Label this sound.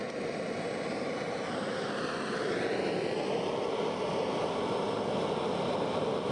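blowtorch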